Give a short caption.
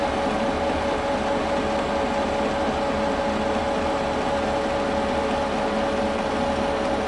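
Metal lathe turning a 4140 steel bar at about 600 RPM under power feed, a carbide insert taking a cut along it. The machine runs steadily with a constant whine over a noisy hum.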